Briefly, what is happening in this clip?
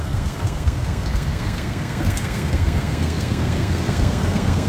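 Steady rain falling, with sharp ticks of individual drops striking close by and a low steady rumble underneath.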